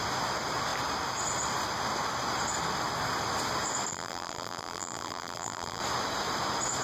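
Yard ambience: a steady background hiss with faint, high insect chirps every second or so.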